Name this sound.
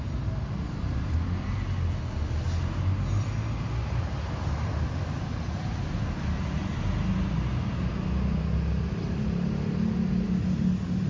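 bus engine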